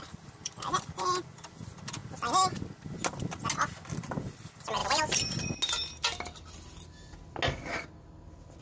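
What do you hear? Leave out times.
Scattered metallic clinks, knocks and rattles of hand tools and loose bolts while a ride-on mower's rear end is unbolted.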